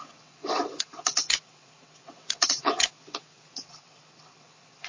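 Scattered clicks and key taps on a computer keyboard and mouse, irregular and spaced apart, over a faint low hum.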